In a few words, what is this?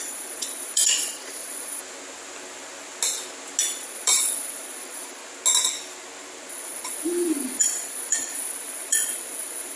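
spoon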